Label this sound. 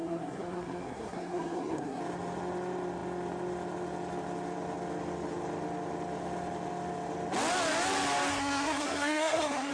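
motorcycle engine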